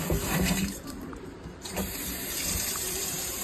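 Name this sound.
faucet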